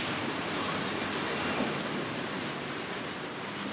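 Steady rush of city street ambience, mostly distant traffic, easing off slightly toward the end.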